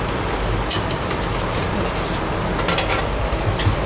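A few light clicks and taps of hands working cables and parts inside a metal PC case: one sharp click about a second in, then a small cluster of fainter ticks near the end.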